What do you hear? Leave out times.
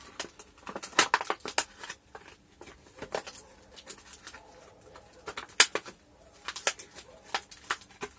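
Clear plastic blister packaging crackling and crinkling as gloved hands pry it open and pull the LED light out: irregular sharp clicks and crackles.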